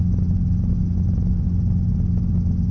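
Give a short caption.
Robinson R22 helicopter's rotor and piston engine running in a low hover-taxi, a steady low drone heard inside the cockpit.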